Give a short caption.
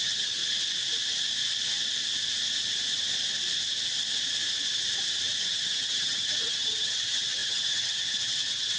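Steady, loud chorus of insects, a continuous high-pitched drone that holds without a break.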